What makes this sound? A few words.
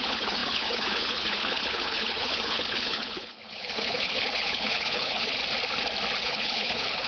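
waterfall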